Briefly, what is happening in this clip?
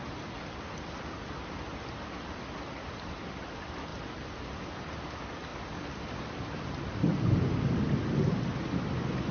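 Steady rain falling.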